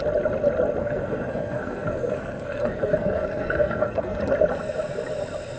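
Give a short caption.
Underwater ambience on a scuba dive.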